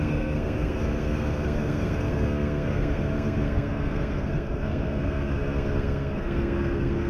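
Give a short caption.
BSA Bantam's two-stroke single-cylinder engine running steadily at road speed under a headwind, with wind noise on the microphone.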